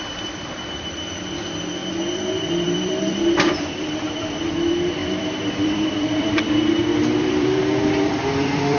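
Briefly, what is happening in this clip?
South Western Railway electric multiple unit accelerating, its traction motors whining in several tones that climb steadily in pitch over wheel-on-rail noise, with a few sharp clicks.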